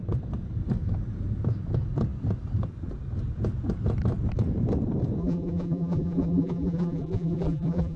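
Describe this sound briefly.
Summer toboggan sled running fast down a stainless-steel trough track: a loud, continuous rumble and rattle full of small clicks and knocks.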